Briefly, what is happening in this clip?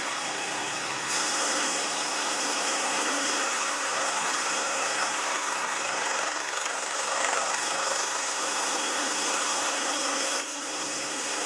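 Speedster diamond-blade bandsaw running wet with a steady motor hum.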